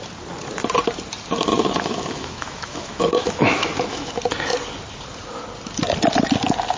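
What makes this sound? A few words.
beer can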